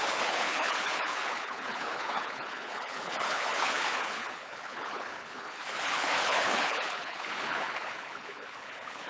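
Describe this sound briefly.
Small waves washing onto a sandy beach.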